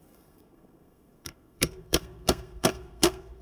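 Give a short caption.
Claw hammer driving a metal latch pin into a wooden gate post.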